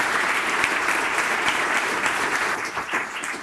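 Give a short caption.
Audience applauding.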